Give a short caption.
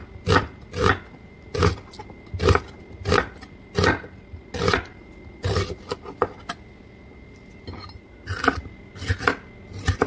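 Kitchen knife chopping garlic, onion and red bell pepper on a wooden cutting board.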